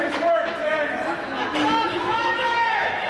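Several people talking at once in an ice rink: overlapping chatter with no single clear voice.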